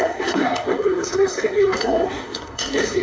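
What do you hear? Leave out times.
Metal fork and knife clinking and scraping against a ceramic plate while cutting pizza, with a few sharp clinks.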